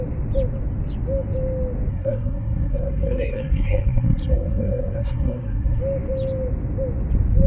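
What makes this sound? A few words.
cat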